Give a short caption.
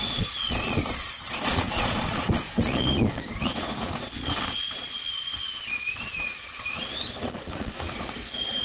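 Squeaky inflatable vinyl bunny being squeezed to deflate.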